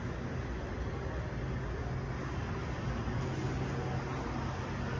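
Steady low hum over a constant background rumble, unchanging throughout.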